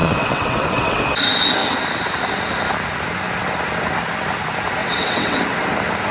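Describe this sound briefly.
Metal lathe turning a piston, with the tool cutting the spinning metal and a steady machining noise.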